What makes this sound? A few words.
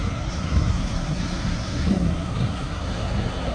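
car engine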